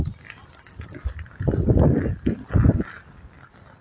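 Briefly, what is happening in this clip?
Irregular gusts of wind rumbling on the microphone.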